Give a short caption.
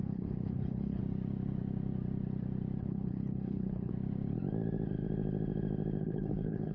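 Motorcycle engine heard from onboard at low speed.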